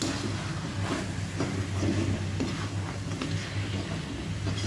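Chicken pieces sizzling in a metal kadai over a steady hiss, with a perforated ladle stirring and scraping against the pan a few times.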